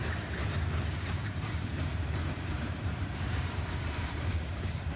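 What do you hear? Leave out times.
Union Pacific mixed freight train's covered hoppers and boxcars rolling past. It makes a steady rumble of steel wheels on rail, with repeated clicks as the wheels cross rail joints.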